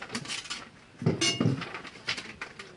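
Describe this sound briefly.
Kizer Dorado linerlock folding knife being handled and its blade opened and closed: scattered clicks and snaps of the blade and lock, with rubbing of the hand on the handle.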